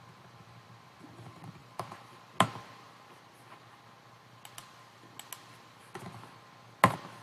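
Scattered quiet clicks of computer keyboard keys being typed, with two sharper clicks about two and a half seconds in and about seven seconds in.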